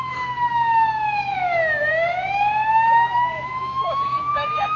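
Fire engine siren wailing: one slow tone that falls for about two seconds and then climbs steadily again, over a faint steady low hum.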